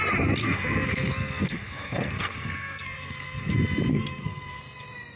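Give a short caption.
Relay clicks as the crossing gate's control circuit is switched.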